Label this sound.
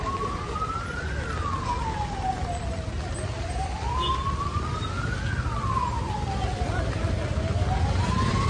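siren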